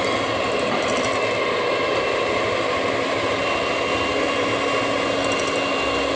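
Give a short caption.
Moulinex electric hand mixer running steadily, its beaters whipping butter in a glass bowl into a condensed-milk buttercream.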